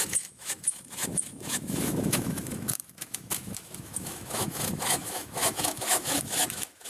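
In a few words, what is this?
hand saw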